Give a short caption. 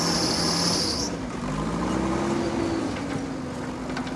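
JCB 3DX backhoe loader's diesel engine revving up under load and dropping back, again and again, as the machine works.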